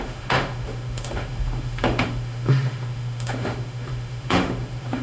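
Computer mouse clicking: about six short sharp clicks at irregular intervals, over a low steady hum.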